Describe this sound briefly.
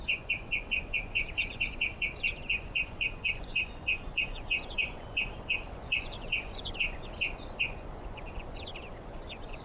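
Songbirds chirping and calling.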